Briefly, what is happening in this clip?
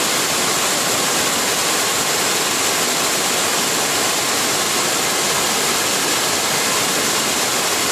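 River water pouring over a mill dam's spillway and crashing down a rocky cascade: a loud, steady rush of whitewater.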